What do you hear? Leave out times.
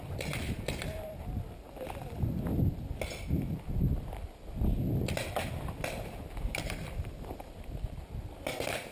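Paintball play: groups of sharp pops and snaps with rustling movement.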